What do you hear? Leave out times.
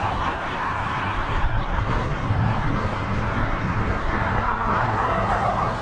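Jet engines of twin-engine airliners on low final approach, a loud, steady noise that swells and eases as aircraft pass.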